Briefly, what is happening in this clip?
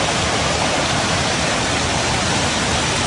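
Zealand Falls, a mountain stream cascading over rock ledges, rushing steadily.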